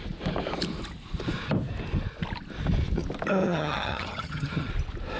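Knocks and bumps of handling on a plastic fishing kayak, gear and hands striking the hull, with a short wordless vocal sound from the angler about three seconds in.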